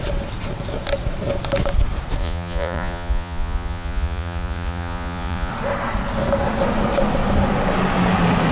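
Footsteps and rustling through grass with handling noise on the microphone as the camera is carried along at close range, with a few light knocks about one to two seconds in.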